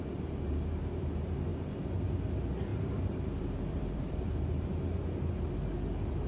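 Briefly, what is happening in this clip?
Interior noise of a Scania Citywide 12 LF city bus on the move: a steady rumble of engine and road noise.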